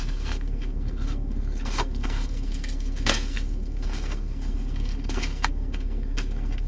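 Close-up chewing of a breaded chicken nugget: scattered wet clicks, smacks and crackles of the mouth, over a steady low hum.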